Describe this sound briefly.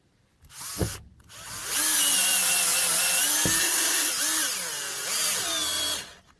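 Cordless drill running to tighten an eye bolt down into the boat floor.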